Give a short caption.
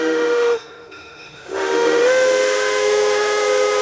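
1920 Baldwin steam locomotive's chime whistle sounding two long blasts at a grade crossing, several notes at once.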